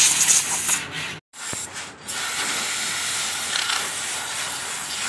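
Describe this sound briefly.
Compressed-air blow gun hissing loudly as it blasts dust out of a Honda Vezel hybrid battery's cooling fan and air duct, cutting off briefly a few times.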